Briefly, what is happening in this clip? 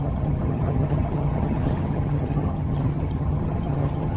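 Semi-truck engine droning steadily with tyre and road noise, heard from inside the cab while cruising on the highway.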